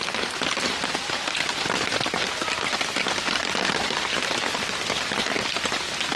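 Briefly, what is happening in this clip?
Heavy rain falling steadily on a tarp shelter overhead, a dense patter of individual drops over a continuous hiss.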